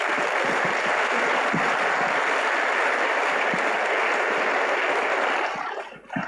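Audience applauding steadily, then dying away near the end.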